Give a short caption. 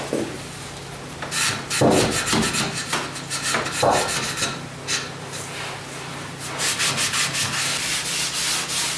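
Sandpaper rubbed by hand over a solid-wood tabletop in irregular scratchy strokes, over a steady low hum.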